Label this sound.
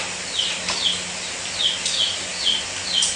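bird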